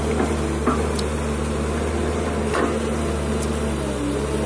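Kobelco SK210 crawler excavator's diesel engine running steadily under hydraulic load as it digs soil, with three short sharp knocks from the bucket working the dirt in the first three seconds.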